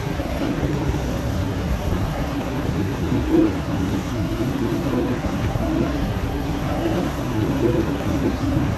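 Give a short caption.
Airbus A330-300 jet engines at taxi power: a steady rumble with a low hum.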